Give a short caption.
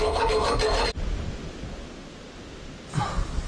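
Metalworking on a small steel bracket.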